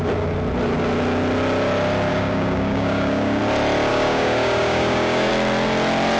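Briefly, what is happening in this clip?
Race car engine heard from inside the cockpit, running hard at high revs under throttle.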